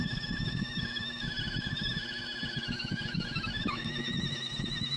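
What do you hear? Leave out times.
Homemade 24-volt gearbox-motor mini drill press whining steadily as its twist bit cuts into an aluminium plate, with a low crackling rattle of the cut underneath.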